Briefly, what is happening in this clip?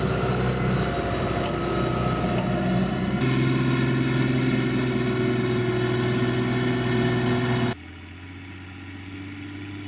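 Tractor diesel engines of a John Deere and a Fiat 1380 DT running under load while pulling ploughs through wet, heavy soil.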